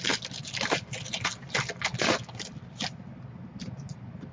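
Foil wrapper of a trading card pack crinkling as it is handled and opened by hand: a quick run of sharp crackles for about three seconds, then a few faint ones.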